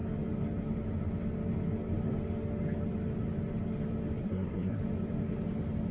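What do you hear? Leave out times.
Steady drone of a combine harvester's engine and machinery heard inside the closed cab.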